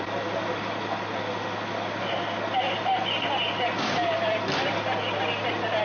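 Indistinct voices over the steady low hum of an idling vehicle engine, with two sharp knocks about half a second apart, about four seconds in.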